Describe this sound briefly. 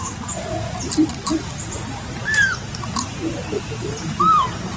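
Baby long-tailed macaque giving a few faint, short squeaks, each rising and falling in pitch, with scattered faint clicks and very high chirps around them.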